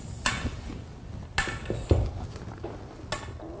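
Metal frame poles of a collapsible reflector panel clinking and scraping, and the reflector fabric rustling, as a pole is fed through the fabric's sleeve: a few short, separate clatters and rustles.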